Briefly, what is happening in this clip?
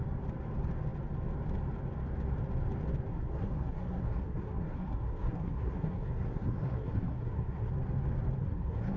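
Heavy truck's diesel engine running steadily with tyre and road noise, heard from inside the cab at highway speed.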